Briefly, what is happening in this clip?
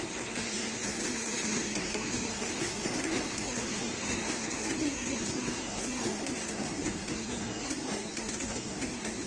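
ED4M electric multiple unit passing close by.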